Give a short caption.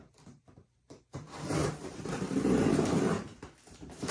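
A large cardboard shipping box being opened by hand: a knife slitting the packing tape, cardboard rustling and scraping, and a scatter of sharp knocks and taps as the flaps are worked.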